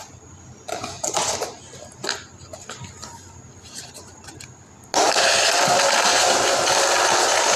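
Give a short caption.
A few light knocks from handling a cardboard toy train.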